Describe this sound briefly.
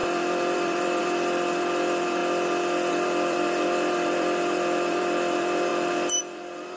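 Steady, even drone of idling diesel train engines, with a faint regular pulsing in the hum.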